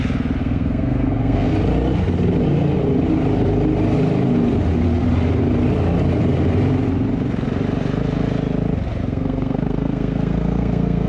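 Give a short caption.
Motocross dirt bike engine running.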